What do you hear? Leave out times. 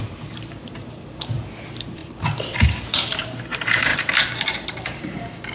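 Small plastic toy pieces of a Polly Pocket playset clicking and tapping as they are handled and fitted together, a scatter of light irregular clicks with a few sharper taps.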